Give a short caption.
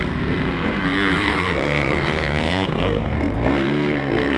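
Motocross dirt bike engine heard close up from the rider's helmet, revving up and dropping back again and again as the rider accelerates out of turns and shifts.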